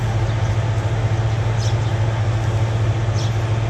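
Steady low electric hum of a homemade air compressor built from a refrigerator compressor motor, running while it pumps up a tyre.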